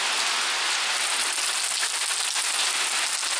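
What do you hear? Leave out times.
Rain falling steadily, an even hiss.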